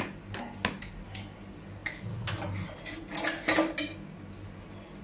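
Kitchen utensils and dishes clinking and clattering. There are single sharp clinks about a third of a second and half a second in, then a quick cluster of clatters between three and three and a half seconds in, over a steady low hum.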